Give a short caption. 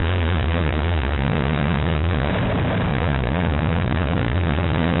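Model-aircraft glow engine running with its propeller turning, heard close up from a camera on the plane.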